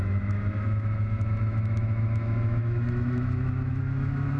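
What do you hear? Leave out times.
Kawasaki Ninja motorcycle engine running under way.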